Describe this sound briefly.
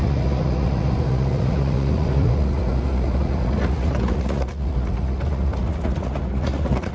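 Scania CN230UD OmniCity double-decker bus engine heard from inside the lower-deck saloon as the bus drives, a deep steady drone with road noise.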